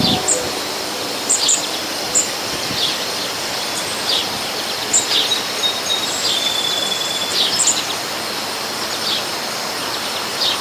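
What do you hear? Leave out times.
Wild birds chirping.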